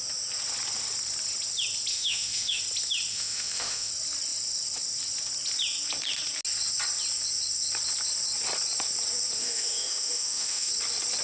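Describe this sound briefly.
Steady high-pitched chorus of insects, unbroken throughout, with scattered faint clicks and rustles from leaves being handled.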